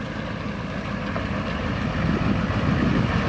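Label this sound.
truck engine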